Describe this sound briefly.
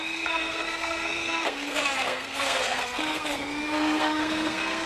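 Workshop handling sounds, scattered knocks and clicks, over a faint steady hum.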